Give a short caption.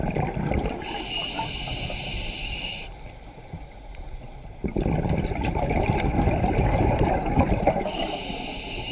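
Scuba regulator breathing close to the microphone.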